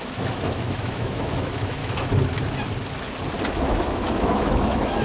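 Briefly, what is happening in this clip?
Thunder rolling.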